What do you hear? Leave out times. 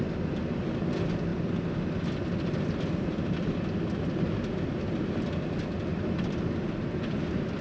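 Steady road and engine noise of a car driving at cruising speed, heard from inside the cabin: an even low rumble with tyre hiss.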